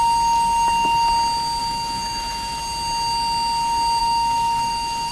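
A steady, unbroken test tone, a high beep-like pitch, from a small Korg tuner-metronome used as an audio oscillator to modulate a CB radio while its AM modulation level is being set.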